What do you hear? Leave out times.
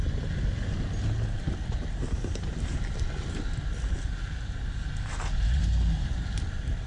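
Pickup truck engines running slowly, their pitch wavering, with tires crunching and clicking over loose rocks on a rough dirt road.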